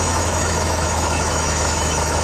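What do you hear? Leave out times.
Truck-mounted borewell drilling rig running flat out: the steady low drone of its engine-driven air compressor, mixed with the rushing blast of compressed air driving the air hammer and blowing rock dust up out of the bore.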